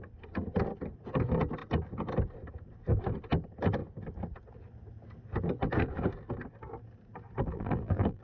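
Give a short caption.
Muffled water noise and dense, irregular knocks and clunks picked up by an underwater camera in its waterproof housing, fixed to a crab trap on the sea bottom.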